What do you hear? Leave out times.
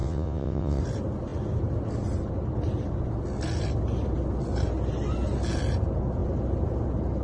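Steady low rumble of car road noise heard from inside the cabin while driving, with a few faint ticks over it.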